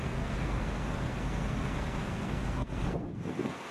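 Steady rushing of wind and sea heard from a moving ferry's deck, with a heavy low rumble that eases about three and a half seconds in.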